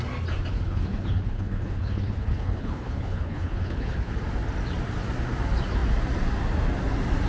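Street traffic ambience: a steady low rumble of cars on a town avenue, with a few faint short high chirps and a thin high whine that starts about halfway through.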